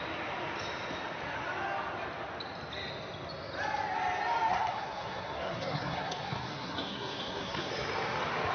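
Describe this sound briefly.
Youth basketball game in a gym with a hardwood court: the ball bouncing on the floor, players and spectators calling out, all echoing in the hall.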